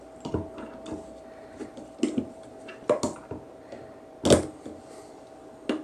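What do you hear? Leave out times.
Plastic water bottle with a cap adapter being turned upside down and pushed into a steam humidifier's water socket: a series of plastic clicks and knocks.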